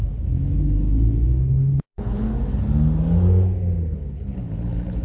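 A car engine revving as the car accelerates, its pitch rising twice and then falling away, with a brief cut in the sound about two seconds in.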